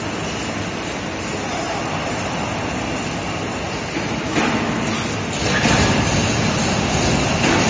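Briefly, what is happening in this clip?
Loud, steady rumble and clatter of heavy steel machinery: steel pole molds on the roller wheels of a centrifugal concrete pole spinning machine.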